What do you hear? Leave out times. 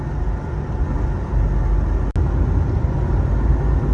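Steady low rumble of a semi truck heard from inside the cab, engine and road noise together.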